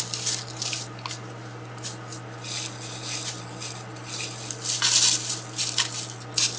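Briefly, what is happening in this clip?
Irregular bursts of crunching and rustling in dry leaf litter as animals move and forage, over a steady low hum.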